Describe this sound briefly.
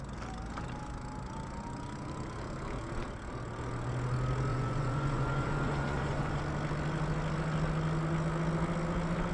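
Lyric Cycles e-bike's electric motor whining under power.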